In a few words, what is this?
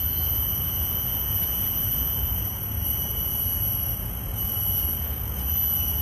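traffic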